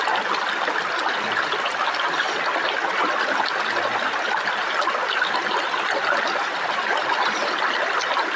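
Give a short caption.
Shallow rocky river flowing steadily, a continuous rushing and trickling of water, with a few faint clicks here and there.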